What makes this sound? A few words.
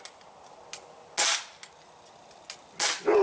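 BB pistol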